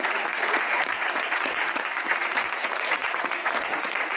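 Audience applauding, many hands clapping in a steady patter.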